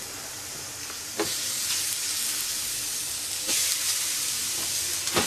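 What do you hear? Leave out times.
Food sizzling as it fries.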